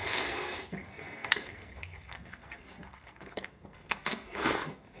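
A person slurping instant noodles: a long, loud slurp at the start and another about four and a half seconds in, with chewing and a few sharp clicks between.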